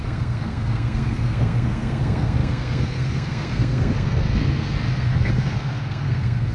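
Loud, steady wind noise from the airflow of a tandem paraglider in flight, rushing and rumbling over the pole-mounted camera's microphone.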